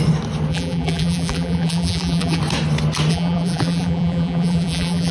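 A box of flash cards being opened and handled: scattered light clicks and a paper rustle, over a steady low hum.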